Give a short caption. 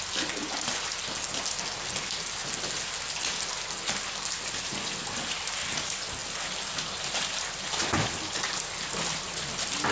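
Wet snow falling and dripping, a steady rain-like patter of many small drops over a soft hiss.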